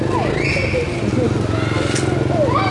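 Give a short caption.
Indistinct voices over a steady low engine hum.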